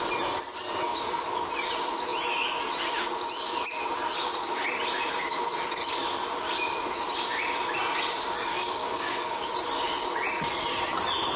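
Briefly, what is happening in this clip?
Wild birds calling: a dense run of short, high chirps and notes.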